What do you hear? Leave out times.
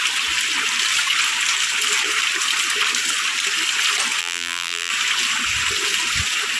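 Shallow water running and trickling steadily through a narrow stone-walled channel.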